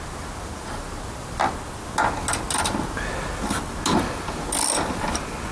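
Ratchet spanner working the strut-top nuts: a few scattered metallic clicks and clinks, the loudest about three and a half seconds in, followed by a short burst of clicking about a second later.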